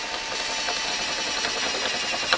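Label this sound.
drill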